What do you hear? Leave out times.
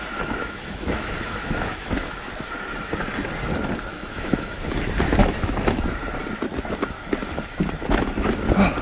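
Mountain bike rattling down a rough dirt forest trail: chain and frame clatter, knocks over roots and rocks, tyre and wind noise, with a steady high whine that comes and goes.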